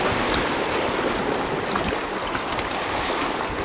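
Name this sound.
ocean waves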